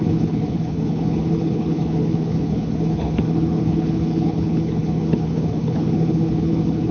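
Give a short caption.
GE dishwasher running mid-cycle: a steady motor hum.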